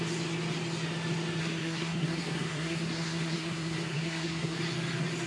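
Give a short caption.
John Deere tractor running steadily under load while its front mulcher shreds a mustard cover crop, heard from the cab as a constant drone.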